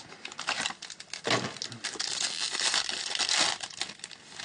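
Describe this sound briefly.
A Panini Prizm Premier League trading-card box torn open and its pack wrapper crinkled as the cards are pulled out.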